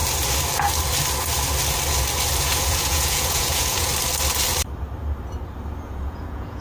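Fried rice sizzling in a hot oiled pan as a wooden spatula stirs it, with one brief sharp click about half a second in. The sizzling cuts off suddenly about four and a half seconds in, leaving only a faint sound.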